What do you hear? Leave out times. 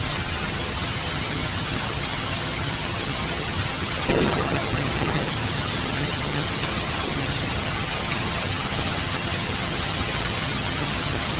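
Heavy rain falling steadily.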